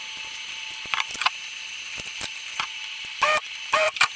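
Handheld vacuum desoldering iron drawing molten solder off a power-supply board's capacitor pads: short sucking bursts, a pair about a second in and another pair near the end, over a steady hiss.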